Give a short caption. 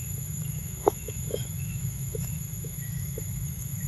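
Steady high-pitched insect drone, two constant tones, over a low steady rumble, with faint scattered clicks and taps.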